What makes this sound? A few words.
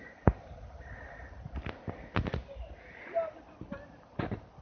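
snow shovel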